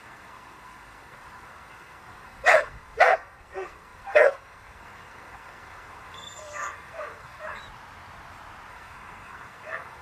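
A dog barks four times in quick succession a little over two seconds in, then gives a few fainter short barks later on.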